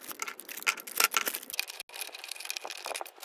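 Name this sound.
crunching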